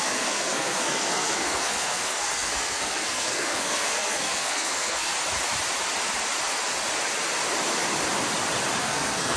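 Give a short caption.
A rocky foothill creek rushing over boulders and small rapids close by, a steady, even rush of water.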